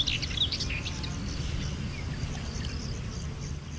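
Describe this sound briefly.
Woodland ambience: small birds chirping in short quick clusters over a steady low rumble.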